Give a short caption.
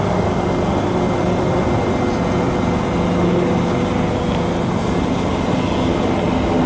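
FMS Cessna 182 radio-controlled model airplane's electric motor and propeller humming steadily in flight, over a constant rushing noise.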